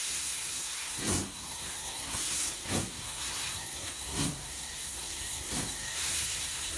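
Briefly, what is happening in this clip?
Steam locomotive pulling away from the platform.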